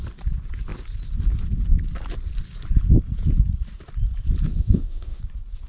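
Uneven footsteps on loose stones and rocky ground, with a low rumbling that swells in bursts, loudest about halfway through.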